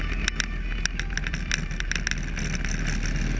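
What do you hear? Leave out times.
Cruiser motorcycle engine running steadily at road speed, with wind buffeting a handlebar-mounted microphone.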